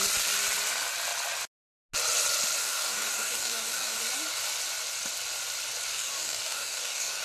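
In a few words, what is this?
frying food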